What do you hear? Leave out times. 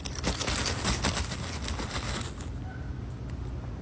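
Clear plastic zip-top bag crinkling and cereal rings rattling as a raccoon paws and noses into the bag for food.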